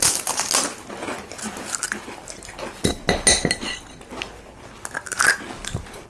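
Crisp fuchka (pani puri) shells crunching as they are bitten and chewed. A few ringing clinks of a spoon against a dish come about three seconds in.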